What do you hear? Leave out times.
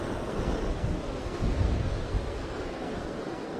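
Sea surf breaking and washing over the rocks below, with gusts of wind buffeting the microphone.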